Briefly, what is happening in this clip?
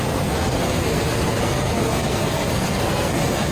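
Fast, swollen creek rushing in churning white water: a steady, even rushing noise.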